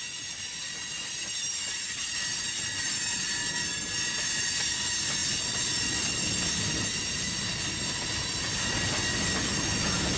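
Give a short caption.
Loaded coke hopper cars rolling past, their steel wheels rumbling on the rails, with a steady high-pitched wheel squeal over the rumble.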